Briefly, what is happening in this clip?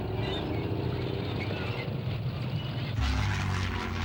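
A mechanical rumble.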